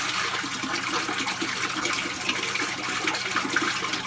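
Small waterfall in a reptile enclosure, water splashing steadily onto rocks.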